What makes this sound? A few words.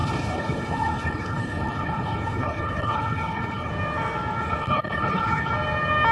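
siren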